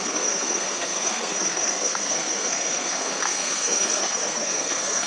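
Steady open-air background hiss with a continuous high-pitched whine and a few faint ticks.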